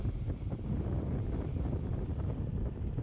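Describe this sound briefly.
Heavy wind buffeting on an action camera's microphone as a mountain bike descends a paved road at speed.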